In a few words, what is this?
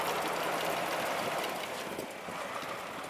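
tractor and baler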